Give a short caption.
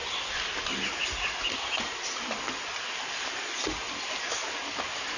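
Steady high-pitched insect chorus, with scattered light taps and knocks over it.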